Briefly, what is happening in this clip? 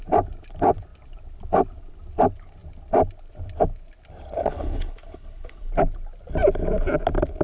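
Rubber-band speargun firing underwater.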